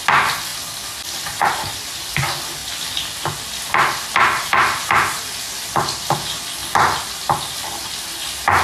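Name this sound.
knife chopping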